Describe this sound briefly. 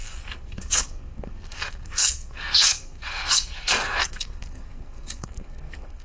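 Close-miked wet mouth sounds on a cut lemon half.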